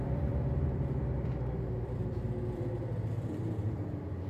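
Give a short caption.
Renault Citybus 12M city bus heard from inside the passenger cabin, its diesel engine and drivetrain running.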